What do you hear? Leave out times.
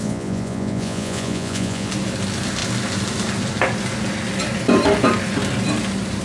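Takoyaki batter and chopped cabbage sizzling on a hot takoyaki plate over a gas burner.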